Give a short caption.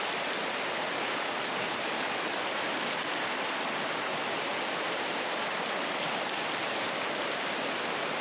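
Whitewater rushing through a boulder-strewn creek rapid close by: a loud, steady rush of water.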